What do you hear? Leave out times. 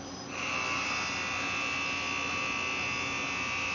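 Miyano BNC-34A CNC lathe running as the tool turns a metal part, a steady machine hum.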